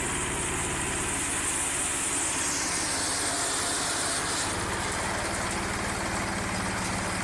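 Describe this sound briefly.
Single-cylinder horizontal diesel engine running steadily, driving a hemp decorticator's drum.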